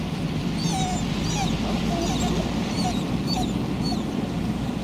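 Birds chirping in the background: many short, quick calls scattered throughout, over a steady low rumble.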